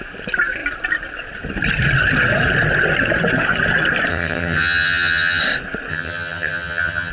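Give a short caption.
Scuba breathing recorded underwater.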